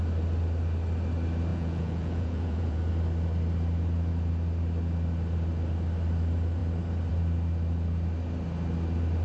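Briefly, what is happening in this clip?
Cabin noise of a de Havilland Canada DHC-6 Twin Otter in flight: its two PT6A turboprop engines and propellers making a steady, loud drone. A deep hum dominates, with a higher tone above it that wavers in and out.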